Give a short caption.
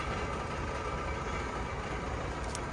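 Fire engine's diesel engine running steadily, with a couple of faint clicks.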